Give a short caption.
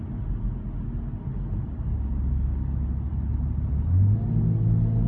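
Porsche Boxster S (981) 3.4-litre flat-six accelerating, heard from a closely following car over low tyre and road rumble. The engine note climbs slowly.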